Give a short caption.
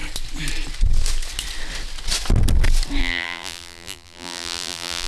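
Dense brush crackling and twigs snapping as people force their way through thick holly and pine undergrowth, with footsteps in the leaf litter.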